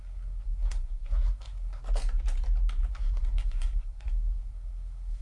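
Typing on a computer keyboard: a quick run of key clicks starting about a second in and stopping a little after four seconds, over a steady low hum.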